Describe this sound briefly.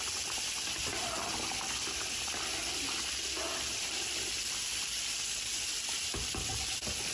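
Turmeric-and-chilli-coated fish pieces and fish head frying in oil in a non-stick pan: a steady sizzle, with a few short knocks.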